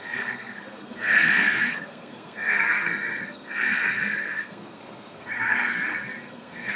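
A man's breathy wheezes, about six of them roughly a second apart, each a short hiss of air.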